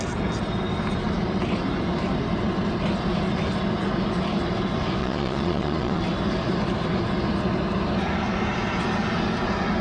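Metal spoon rapidly beating a thick sauce mixture in a steel bowl, with irregular light clinks and scrapes, over a loud steady roar of machinery.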